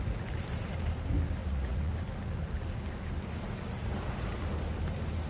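A small whale-watching boat's engine running with a steady low rumble, under an even hiss of rain and wind.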